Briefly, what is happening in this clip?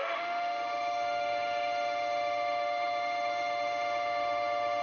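Federal Signal 3T22 three-tone outdoor warning siren sounding in Hi-Lo.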